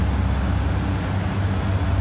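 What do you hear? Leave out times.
Underground subway station ambience: a steady low rumble and hum.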